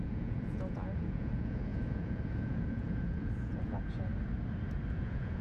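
Shinkansen Hikari train running at speed through a tunnel, heard from inside the passenger cabin: a loud, steady rumble, with a thin steady whine joining about a second in.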